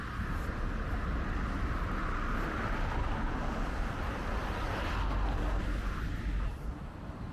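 A road vehicle passing by, its noise building to a peak about four and a half to five and a half seconds in and then falling away quickly.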